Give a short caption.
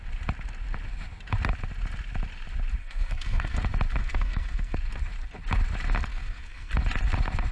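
Downhill mountain bike descending a dry, dusty dirt trail: wind buffeting the camera microphone as a constant low rumble, tyres rolling over loose dirt and stones, and the bike rattling and knocking over bumps.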